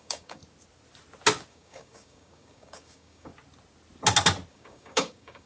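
A few light, scattered clicks and taps, with a quick cluster of them about four seconds in.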